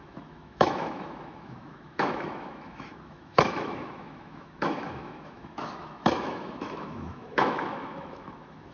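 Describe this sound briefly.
Tennis ball rally.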